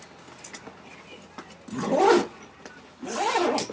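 The zipper of a carry bag being pulled shut in two quick strokes, about two seconds in and again near the end. Each pull is a short rasp whose pitch rises and falls as the slider speeds up and slows.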